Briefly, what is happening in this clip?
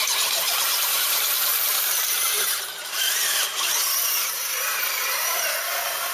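Electric motors and gear drives of radio-controlled scale crawler trucks whining, the pitch wavering up and down with the throttle as they crawl over the trail.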